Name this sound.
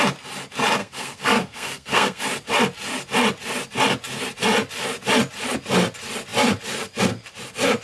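hand saw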